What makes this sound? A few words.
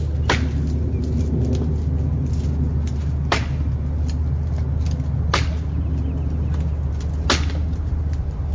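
knocks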